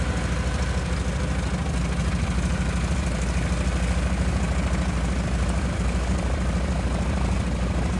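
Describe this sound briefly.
North American SNJ trainer's Pratt & Whitney R-1340 nine-cylinder radial engine running at taxi power.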